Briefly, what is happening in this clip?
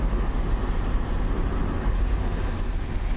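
Road noise heard inside a car driving on a wet highway in the rain: a steady rush of tyres on wet pavement along with engine and wind noise.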